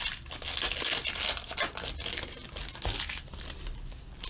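Stack of football trading cards being handled and sorted by hand: irregular papery rustling and card-flicking, busiest about a second in.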